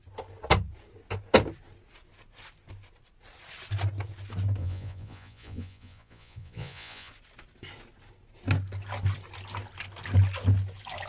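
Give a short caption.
Cloth rubbing and wiping over a glass-top gas stove and stone counter, in short scrubbing spells, with scattered knocks and clatters of things being handled.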